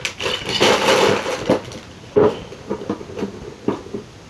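Rustling handling noise, then a single sharp knock about two and a half seconds in, followed by a few faint clicks.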